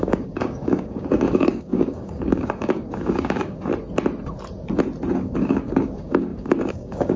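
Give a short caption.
Close-miked biting and chewing of lumps of clay: many sharp, dry crunches and crackles in quick irregular succession as pieces snap off and are ground in the mouth.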